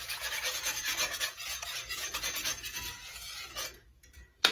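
Wire whisk beating broth and cream in a cast-iron skillet: rapid, rhythmic scraping strokes against the pan, which stop near the end, followed by one sharp tap.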